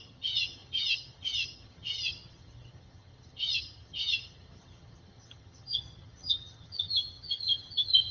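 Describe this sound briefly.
Northern mockingbird singing.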